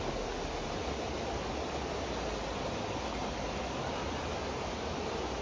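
Steady, even rush of running water from a stream or waterfall.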